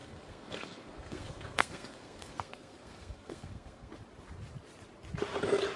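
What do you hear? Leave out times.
Footsteps of people walking along a forest track, with irregular crunches and clicks from the ground cover and brushing vegetation.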